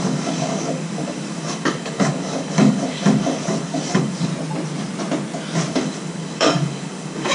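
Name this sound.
mixing bowl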